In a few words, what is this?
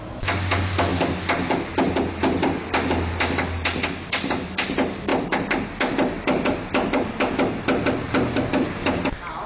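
hammer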